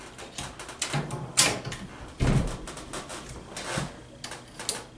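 Scattered metallic clicks and knocks from a single-stage reloading press as a .223 case is set in the shell holder and a new primer is seated. The two loudest knocks come in the middle.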